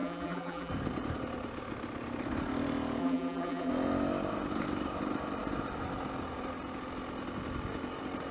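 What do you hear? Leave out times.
Dirt bike engine running under constantly changing throttle, its pitch rising and falling as the bike works along rocky single-track.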